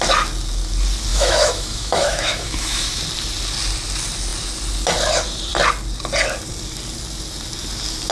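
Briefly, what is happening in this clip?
Chicken pieces and masala sizzling in oil in a non-stick frying pan as a spatula stirs and scrapes them around the pan, in clusters of scraping strokes over a steady hiss. The chicken is being sautéed in the spice paste.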